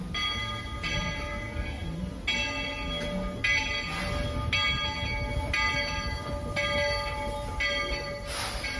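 Baldwin-built steam locomotive rolling into the station with its bell ringing, a fresh ring about every second, over the low rumble of the train. A short hiss comes about eight and a half seconds in.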